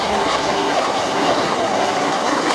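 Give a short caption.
Heavy stream of water pouring from a tubewell's outlet pipe into a concrete tank: a loud, steady rush and splash of water.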